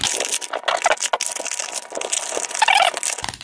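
Foil wrapper of a Panini Illusions football card pack being torn open and crinkled by hand, loudest about three seconds in.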